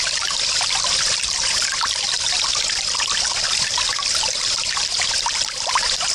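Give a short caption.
Steady trickling rush of flowing water, continuous and even.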